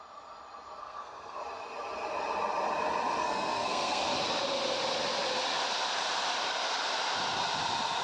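Electric locomotive hauling a passenger train approaching and passing close by: the rumble of wheels on rail grows over the first couple of seconds, then holds as a loud, steady rush as the carriages go by.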